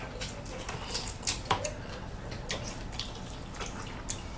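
Close-up wet eating sounds from sauced chicken wings: lip smacks, chewing and sucking on the bones, heard as scattered short wet clicks, the sharpest about one and a half seconds in.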